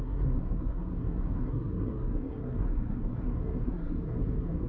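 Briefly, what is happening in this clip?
Ford Mustang GT's 5.0 V8 with a Corsa Extreme cat-back exhaust, cruising at a steady speed and heard from inside the cabin: a steady low exhaust note over road noise.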